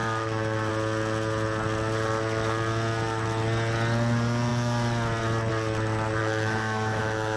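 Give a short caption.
Electric 2215 outrunner motor and propeller of a Skywalker Eaglewing flying wing, recorded on board.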